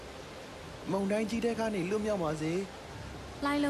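Steady hiss of rain and storm noise, with a voice speaking over it from about a second in and again near the end.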